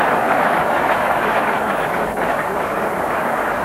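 Cricket crowd applauding and cheering a big hit, a steady wash of noise that eases off slightly.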